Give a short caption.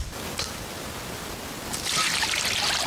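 Hands scrubbing raw pig tongues in a stainless steel bowl of water: irregular splashing, dripping and trickling, in spells through the first two-thirds.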